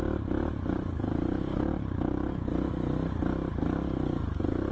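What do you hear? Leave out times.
Single-cylinder engine of a Yamaha WR155R trail bike revving up and down in quick, repeated surges under short bursts of throttle.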